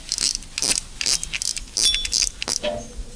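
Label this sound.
fishing reel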